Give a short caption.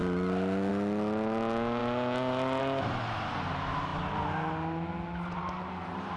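A car engine revving hard during drifting.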